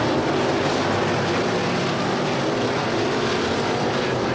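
Hobby stock dirt-track race cars running at racing speed, several engines heard together as one loud, steady sound.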